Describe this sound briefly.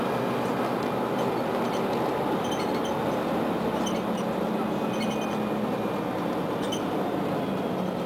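Articulated Scania CN94UA OmniCity city bus heard from inside while under way: the diesel engine drones steadily.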